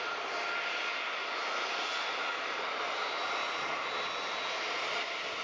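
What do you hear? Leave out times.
Embraer KC-390's twin turbofan engines running on its landing rollout.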